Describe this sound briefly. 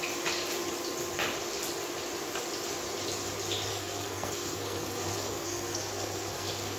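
Oil sizzling in a steel kadhai on a gas burner.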